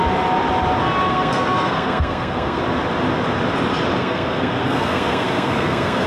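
Rubber-tyred Montreal Metro train moving alongside the platform: a loud, steady rushing rumble of rubber tyres on the running track. In the first two seconds it carries a high whine of two or three steady notes, and there is a single low thump about two seconds in.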